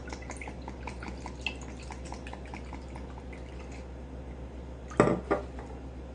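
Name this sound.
pouring liquid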